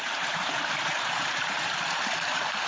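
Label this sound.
stream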